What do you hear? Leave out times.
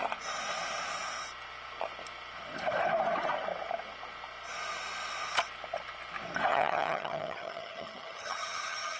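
Scuba regulator breathing underwater: a hiss as air is drawn through the demand valve.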